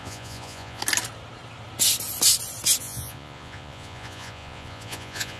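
A stiff bristle brush cleaning a phone's frame, making short hissing, scratchy bursts: one about half a second in and a louder cluster around one and a half to two and a half seconds in. A steady low hum runs underneath.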